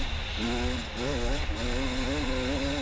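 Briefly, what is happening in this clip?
2016 Beta 300 RR Race Edition two-stroke single-cylinder enduro motorcycle under load on a rocky hill climb, its engine note rising and falling constantly with the throttle.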